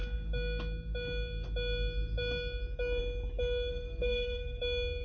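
2002 Mini Cooper's dashboard warning chime beeping over and over, a steady pitched tone about every 0.6 seconds, roughly nine beeps.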